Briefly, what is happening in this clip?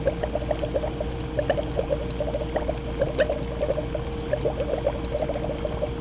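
Fish tank water pouring and trickling steadily, with a constant hum underneath.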